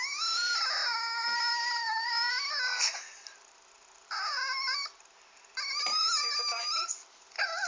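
Toy poodle whining and crying, played back from a video through laptop speakers. A long high cry rises in pitch and holds for about three seconds, followed by two shorter cries.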